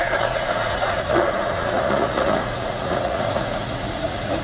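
Homedics SoundSpa sleep-sound machine playing its recorded thunder track through its small built-in speaker: a steady wash of noise.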